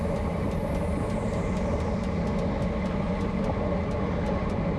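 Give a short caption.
Steady wind rush on a bike-mounted camera's microphone at racing speed, about 26–28 mph, mixed with tyre noise on the road surface.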